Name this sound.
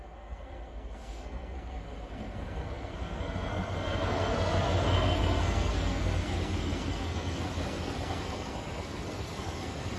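freight train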